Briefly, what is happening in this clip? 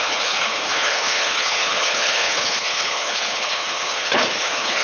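Steady sizzle of vegetables stir-frying in a hot steel wok as soy sauce is poured in.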